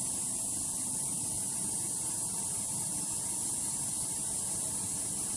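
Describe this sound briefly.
Steady, high-pitched hiss of air from the LCD flex cable repair machine, running unchanged, with a faint hum beneath it.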